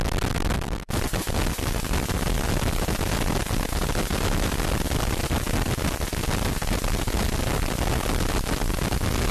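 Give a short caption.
Mock emergency alert system alarm played in reverse.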